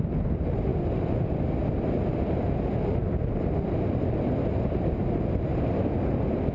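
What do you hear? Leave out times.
Steady rushing of air and motor-and-propeller noise picked up by the onboard camera of an RC plane in flight.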